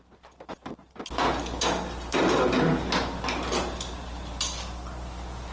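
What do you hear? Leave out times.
Stainless steel sheet-metal firewall being handled and fastened to the aluminium fuselage sides with clecos: scattered sharp metal clicks and short scraping rattles.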